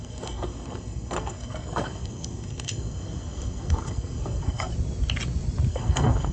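Dry tinder bundle burning in a small metal fire can: irregular sharp crackles and pops over a low steady rumble, growing more frequent in the second half.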